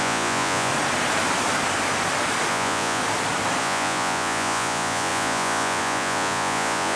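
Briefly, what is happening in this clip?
Steady outdoor street background noise: an even hiss with no distinct event standing out.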